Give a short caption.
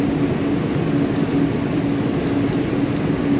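Steady mechanical hum of building machinery, with one constant low tone held throughout. There are a few faint crinkles of a small foil chip packet being handled.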